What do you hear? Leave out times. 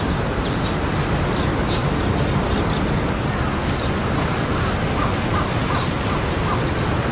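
Outdoor ambience.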